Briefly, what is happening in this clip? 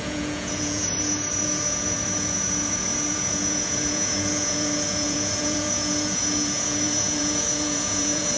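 Holztek RT1325V CNC router cutting a laminated board: a steady high spindle whine over an even mechanical drone.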